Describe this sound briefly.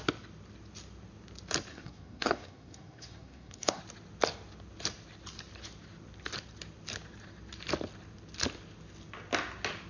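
Slime being handled in a plastic tray, along with plastic moulds and a squeeze bottle.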